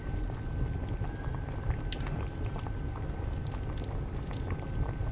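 Water boiling: a dense low bubbling with scattered small pops and clicks, over a thin steady high tone.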